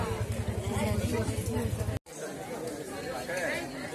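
Indistinct voices of several people talking at once, with a low steady hum under the first half that stops at an abrupt break about halfway through.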